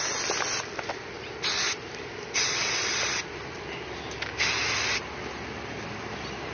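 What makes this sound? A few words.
spray paint can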